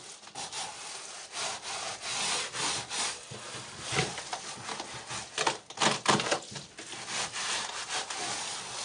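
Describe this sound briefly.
Double-sided aluminium foil bubble insulation rustling and crinkling as a sheet is handled and pressed flat against a bus wall panel, with scattered sharp clicks and knocks.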